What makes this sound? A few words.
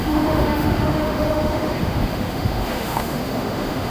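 train horn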